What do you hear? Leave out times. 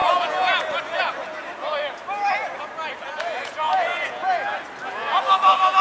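Rugby players shouting and calling to each other during play, several voices overlapping.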